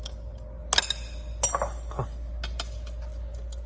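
Scored sheet glass being snapped off with glass-breaking pliers: a few light clicks, then a sharp crack with a brief high ringing about one and a half seconds in, followed by a short glassy scrape.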